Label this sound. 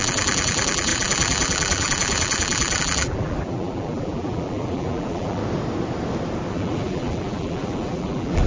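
camera shutter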